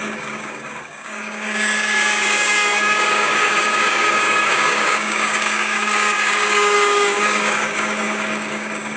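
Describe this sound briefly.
A homemade CNC lathe's milling spindle, fitted with a 6 mm two-flute flat-end mill, is cutting a spinning block of wood into a sphere.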